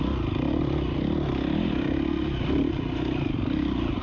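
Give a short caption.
2013 KTM 250 XC-F single-cylinder four-stroke dirt bike engine running hard, its pitch rising and falling with the throttle.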